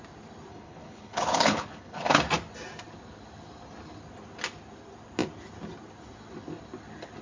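Handling noises: two brief scraping rustles about one and two seconds in, then a few light clicks and knocks as a plastic box with a perforated lid is handled.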